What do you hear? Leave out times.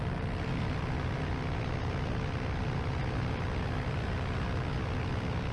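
Vittorazi Moster 185 single-cylinder two-stroke paramotor engine and propeller running steadily in flight.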